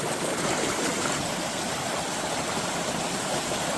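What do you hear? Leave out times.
Small rocky stream rushing over stones, with water splashing over hands and oyster shells as they are rinsed in the flow.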